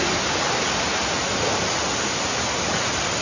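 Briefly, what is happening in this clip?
Steady rushing of water from a waterfall.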